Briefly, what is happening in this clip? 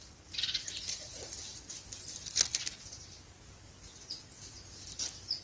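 Birds at a ground feeder.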